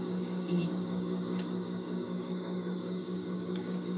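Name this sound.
sewing machine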